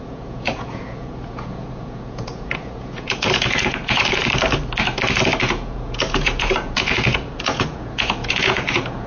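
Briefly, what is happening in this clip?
Typing on a computer keyboard: a few scattered keystrokes.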